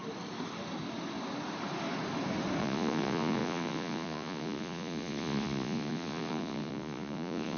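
Sea waves surging and breaking against a stepped concrete seawall: a continuous rush of surf that swells louder about three and a half seconds in and again near five and a half seconds.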